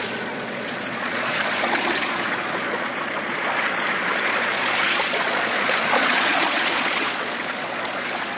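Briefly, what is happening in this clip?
Small waves lapping at a sandy shoreline, with wind blowing over the microphone and rising and falling in gusts.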